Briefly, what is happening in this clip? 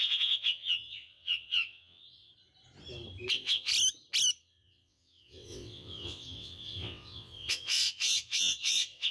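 Grey-cheeked bulbul (cucak jenggot) calling: about five bursts of fast, evenly repeated sharp chattering notes, with short pauses between them.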